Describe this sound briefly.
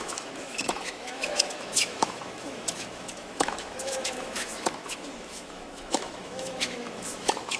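A tennis rally on a hard court: a string of sharp racket strikes and ball bounces.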